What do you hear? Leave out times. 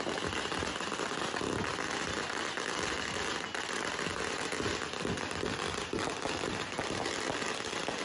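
Fireworks going off overhead: a dense, unbroken barrage of crackling and popping with frequent sharp bangs.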